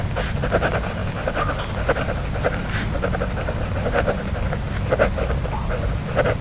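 Pen scratching on paper in quick, faint strokes as words are written out by hand.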